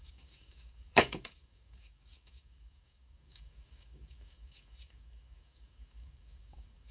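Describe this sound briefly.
Small hand tool scraping and rubbing across the old wooden base of a hole punch.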